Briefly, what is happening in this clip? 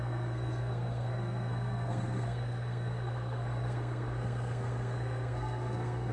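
Vevor MX 400 mini lathe running.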